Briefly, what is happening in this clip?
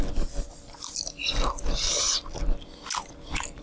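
Fruity Pebbles cereal in milk being chewed close up: irregular wet crunching, with a few louder bites and short pauses. A metal spoon clinks and scrapes in the glass bowl as he scoops.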